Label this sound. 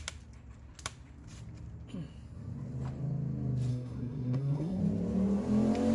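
motor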